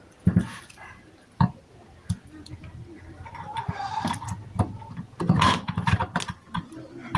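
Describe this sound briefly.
Clatter, scrapes and knocks of metal ceiling-fan parts being handled as the wound stator is set into the fan's cover plate, with a few sharper knocks.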